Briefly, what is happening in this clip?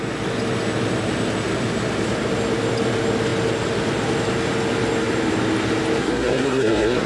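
Claas Lexion 560 Terra-Trac combine harvester running under load while harvesting barley.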